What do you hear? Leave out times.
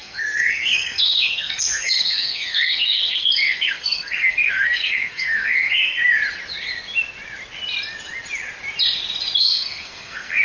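Birds chirping and calling in a dense, busy chatter that swells and fades several times.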